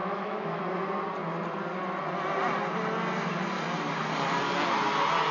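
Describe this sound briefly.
Engines of a pack of racing karts running hard.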